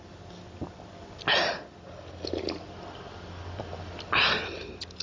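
Loud slurping of thukpa noodle soup from a spoon, two slurps about three seconds apart.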